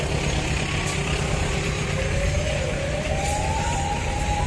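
Freight train of open wagons rolling past with a steady low rumble of wheels on rail. Over it, a siren wail starts about half a second in and glides slowly upward in pitch.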